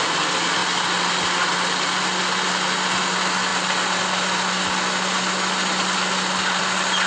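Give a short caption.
Westpoint countertop blender motor running steadily under load, grinding herbs, garlic and yogurt into a green paste, with a steady hum under the whir.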